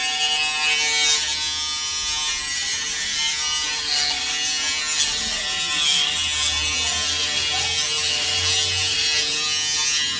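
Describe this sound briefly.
Braun Series 5 (50-W4200cs) foil electric shaver running while shaving stubble: a steady hum with a hiss above it.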